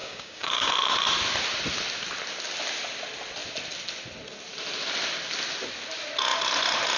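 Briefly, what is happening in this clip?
Electric airsoft guns firing on full auto.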